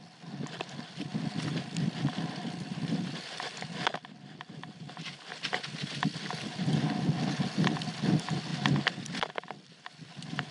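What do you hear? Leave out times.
Trek Full Stache 8 mountain bike riding down a dirt trail: tyres rumbling over the ground, with frequent sharp clicks and knocks from the bike and trail surface. The rumble swells and drops several times as the ride goes on.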